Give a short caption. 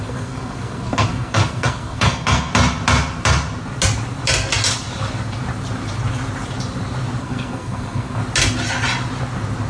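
A spatula knocking and scraping against a wok while stir-frying noodles.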